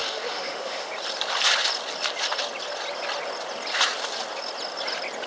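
Insects chirping steadily in a natural outdoor soundscape, with two short rushing bursts about one and a half and three and a half seconds in.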